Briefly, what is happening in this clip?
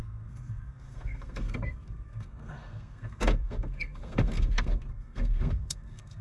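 Metal clicking and rattling with a few heavier knocks as a Ford F-250 steering column is held up and its mounting nuts are started by hand under the dashboard.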